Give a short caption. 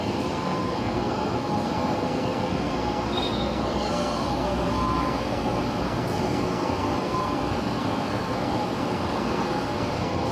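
Large heavy-duty lathe running as it turns a big grooved steel roll: a steady drone with several held tones from the drive and spindle.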